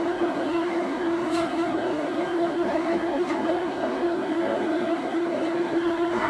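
Steady electrical hum holding one clear tone and its overtone over a faint hiss, with a small click about a second in.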